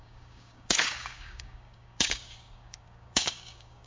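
Three suppressed pistol shots, a little over a second apart, each a sharp crack with a short tail. They come from a Ruger-57 firing subsonic 5.7x28mm ammunition through a Dead Air Mask .22 rimfire suppressor.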